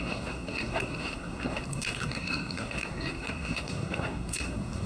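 Close-up chewing of a crispy fried-chicken zinger burger: wet mouth sounds broken by scattered crunches of the fried coating, the loudest about two seconds in.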